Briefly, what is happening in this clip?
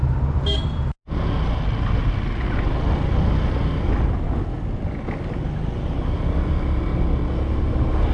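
Small scooter engine running while riding, with wind and road noise on the microphone.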